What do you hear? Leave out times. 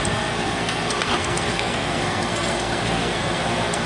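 A steady mechanical hum, with a few short, faint clicks scattered through it.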